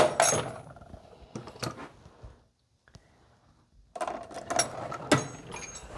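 Metal hand tools clinking and knocking together with short metallic rings, in two bursts with a quiet gap between them, as when rummaging in a drawer for a 10 mm wrench.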